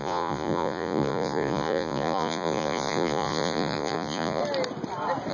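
Background chatter: several people talking at once, none of it clear enough to make out.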